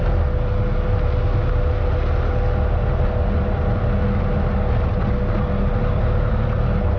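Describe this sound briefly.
Adventure motorcycle engine running at a steady speed on a dirt road, its note holding an even pitch over a dense, steady low rumble.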